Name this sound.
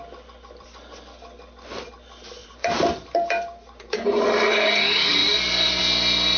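bench grinder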